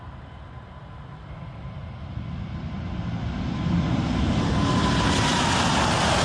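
Boeing 747's four turbofan engines at takeoff power, growing steadily louder as the jet comes closer, with a steady whine that dips slightly in pitch as it passes.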